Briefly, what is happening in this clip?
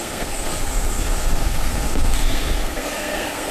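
Wood being chopped.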